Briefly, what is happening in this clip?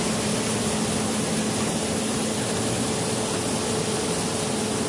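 John Deere 9500 combine with a 920 header running while harvesting soybeans: a loud, steady machine noise with a constant low hum that does not change.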